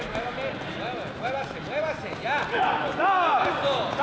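Several men's voices shouting at a sparring match, short calls over a steady hall din, growing louder and more excited about two and a half seconds in as the fighters close in.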